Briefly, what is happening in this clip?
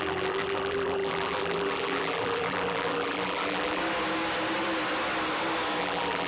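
Modified 4x4 pulling truck's engine held at high revs at full throttle while dragging the weight-transfer sled.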